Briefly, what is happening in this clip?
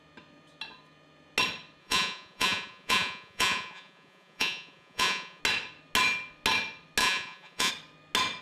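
Hand hammer striking red-hot steel on an anvil to draw out the back of an axe head into a flat-sided taper.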